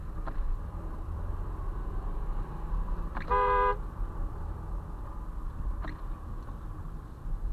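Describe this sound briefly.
Steady low road and engine rumble heard inside a moving car.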